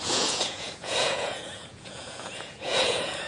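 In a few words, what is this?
breathing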